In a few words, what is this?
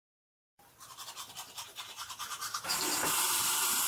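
toothbrush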